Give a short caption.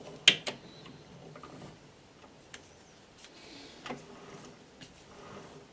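Irregular sharp metal clicks and knocks.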